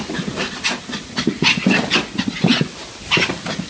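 Dogs panting hard in quick, irregular bursts while play-wrestling.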